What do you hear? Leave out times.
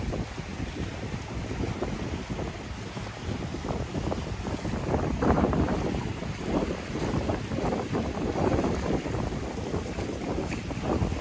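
Strong wind buffeting the microphone in gusts, over the wash of choppy, whitecapped bay water.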